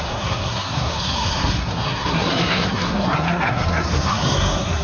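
ARRMA Notorious RC monster truck's brushless motor whining, its pitch rising and falling as the throttle changes. There is a steady low rumble underneath, and a short spell of clattering in the middle.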